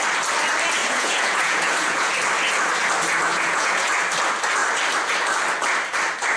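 Audience applauding: many hands clapping steadily, dying away right at the end.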